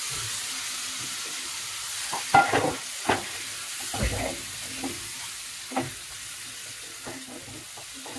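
Mashed roasted eggplant and vegetables sizzling in hot mustard-oil tempering as they are stirred with a silicone spatula, with irregular knocks and scrapes of the spatula against the pan. The sizzle slowly dies down.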